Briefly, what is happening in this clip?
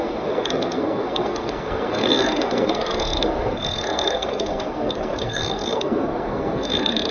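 Alvey sidecast fishing reel clicking in repeated short bursts of fine ratchet clicks, with the wash of surf behind.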